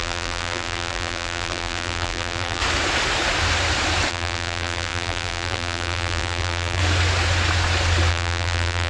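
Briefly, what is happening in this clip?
Small waterfall spilling over layered rock into a shallow creek pool, with water rippling over a lip right beside the microphone: a steady splashing rush.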